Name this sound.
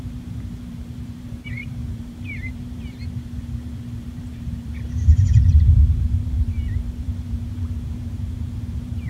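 bluebird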